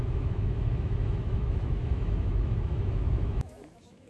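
Road noise inside a car driving on a motorway: a loud, steady, low rumble. It cuts off suddenly about three and a half seconds in, leaving faint outdoor ambience.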